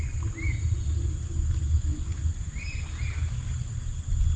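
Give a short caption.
Tropical riverside ambience.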